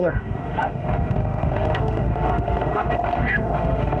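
Engine of the motor vehicle pacing the cyclists, running steadily with low wind rumble on the microphone; a steady tone joins about one and a half seconds in.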